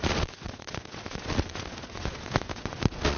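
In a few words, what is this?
static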